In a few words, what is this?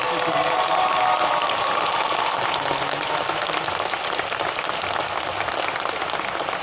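applause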